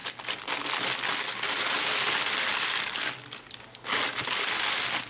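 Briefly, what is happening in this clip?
Thin clear plastic packaging bag crinkling and rustling in irregular bursts as it is handled and pulled off a fabric item, with a couple of brief lulls.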